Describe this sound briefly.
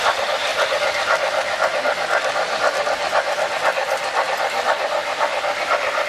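O-scale three-rail model steam locomotive's onboard sound system chuffing rapidly and steadily, with the running noise of the passing model train on the track.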